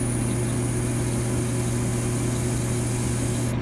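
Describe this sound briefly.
10-inch Logan metal lathe running with a steady motor and drive hum while a ground high-speed-steel tool cuts a thread relief groove into the spinning workpiece.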